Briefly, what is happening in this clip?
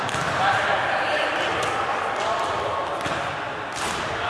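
Basketballs bouncing on a hardwood gym floor and knocking sharply at intervals, heard in a large hall, with people's voices talking throughout.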